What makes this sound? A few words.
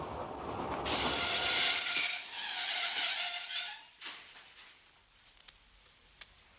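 train brakes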